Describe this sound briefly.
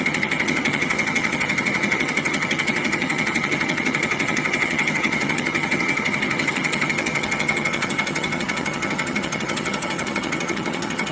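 Reciprocating pump test rig running steadily while delivering water, with a rapid, even mechanical knocking and a high whine on top.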